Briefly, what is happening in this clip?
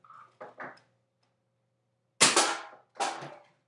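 Modified Nerf Longshot with a Big Bad Bow spring and its air restrictors removed: several clicks and clacks of the blaster being handled and primed.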